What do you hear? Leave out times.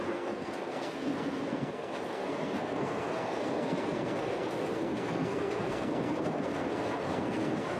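Freight train of loaded log wagons, hauled by an electric locomotive, passing close by.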